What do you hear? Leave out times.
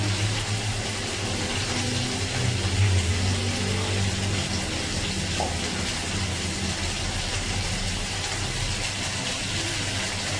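Marinated lamb frying in a nonstick pan over a gas flame: a steady sizzling hiss, with a low hum underneath.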